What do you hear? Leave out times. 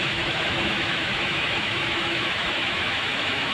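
A steady hiss.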